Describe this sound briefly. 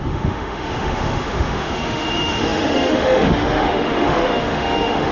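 A Bombardier CRJ-200's twin GE CF34 turbofans at takeoff thrust as the jet lifts off and climbs.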